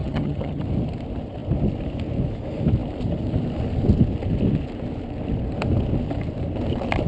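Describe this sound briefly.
Mountain bike riding fast along a dirt trail: a continuous rumbling rush of wind and tyre noise with scattered clicks and rattles from the bike.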